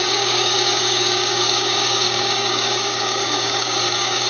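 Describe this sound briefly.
Electric wet saw cutting agate: a steady motor hum under a high, even grinding tone as the stone is hand-fed into the water-cooled blade.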